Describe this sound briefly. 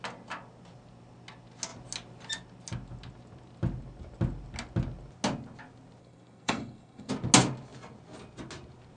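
Hands handling an old beige plastic-and-sheet-steel PC tower case, making a string of irregular clicks, taps and knocks on the front bezel and buttons.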